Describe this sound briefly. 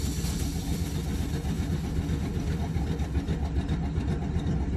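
Custom 1951 Ford F1 pickup's 383 small-block stroker V8 running steadily as the truck rolls up.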